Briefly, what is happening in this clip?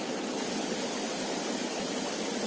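Water pouring over a small rock waterfall into a shallow, stony stream: a steady rushing hiss that does not change or break.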